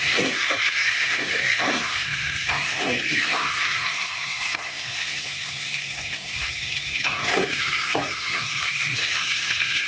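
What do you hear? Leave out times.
Chicken pieces, onions and chillies sizzling in a wok in sweet soy sauce, turned with a slotted spatula that scrapes and knocks the pan now and then.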